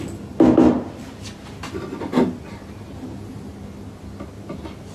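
Hammer driving nails into a wooden batten: two sharp blows a little over half a second in, then lighter knocks about two seconds in, followed by faint handling of the wood.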